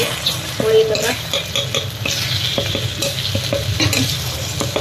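A spatula scraping and clicking against a pan as a fried egg is broken up and stirred into chopped vegetables, with oil sizzling underneath.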